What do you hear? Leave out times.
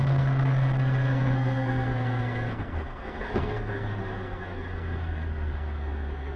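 Classic Mini's engine heard from inside the car, running at low speed with its note slowly sinking and rising with the throttle.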